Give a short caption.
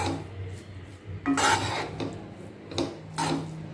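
Steel spatula scraping and turning fried rice and noodles in a non-stick kadai, in about seven irregular strokes with clinks against the pan.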